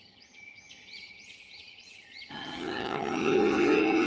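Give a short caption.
Birds chirping in quick, repeated calls.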